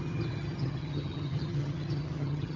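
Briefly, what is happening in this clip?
Steady low outdoor background rumble, like distant traffic, with faint short high chirps scattered through it.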